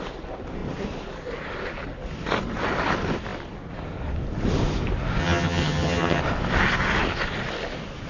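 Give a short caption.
Skis sliding and turning through snow, a hiss that swells and fades with each turn, with wind rumbling on the microphone.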